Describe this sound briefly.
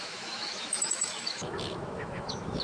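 Meadow bunting giving its call notes.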